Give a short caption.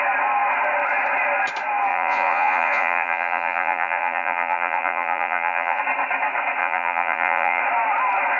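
Yaesu FT-847 transceiver's speaker receiving single-sideband from the LUSEX LO-87 satellite's linear transponder: a steady, narrow-band hiss, which is the noisy transponder, with a weak, distorted SSB voice from the other station coming through it.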